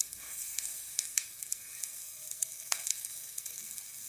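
Small meat skewers sizzling on an electric grill: a steady hiss with scattered crackles and a few sharp pops, the loudest about a second in and again near three seconds in.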